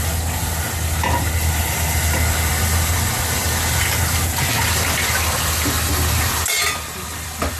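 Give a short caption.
Kitchen work: a steady hiss with scattered light clicks of utensils against a pot or bowl, over a constant low hum.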